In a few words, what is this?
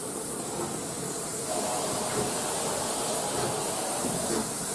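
steam locomotive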